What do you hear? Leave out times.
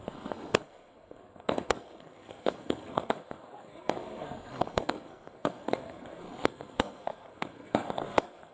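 Fireworks and firecrackers going off all around in a continuous, irregular stream of sharp bangs and crackles.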